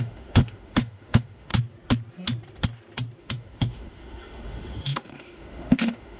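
Hammer blows on the steel shaft of a ceiling fan's stator, metal on metal, knocking the shaft out of the stator core. A quick, even run of about a dozen strikes, then two more spaced-out blows near the end.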